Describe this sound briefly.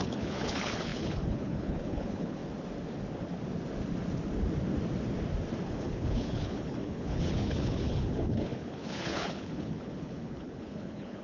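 Seawater surging through a coastal rock blowhole, with several short hissing rushes of air and spray blasting out of the hole like a pressure washer and one sharper burst late on, over wind rumbling on the microphone.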